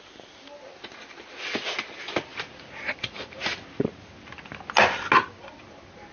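A pencil sharpener's clear plastic shavings tray being pulled out and handled: scattered small plastic clicks and rattles, then two sharp knocks about five seconds in.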